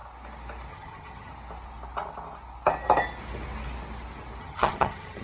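A few sharp clicks and knocks, the loudest pair about two and a half seconds in with a short metallic ring, as an electric hot knife is set down on the table and cut nylon webbing is handled.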